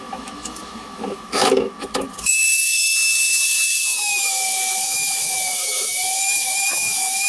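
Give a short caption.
Angle grinder with a cut-off disc cutting a threaded steel rod clamped in a vise.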